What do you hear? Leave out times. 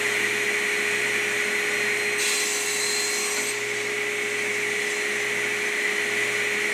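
Sliding table saw running steadily with its dust extraction, crosscutting wooden door stiles and rails to length.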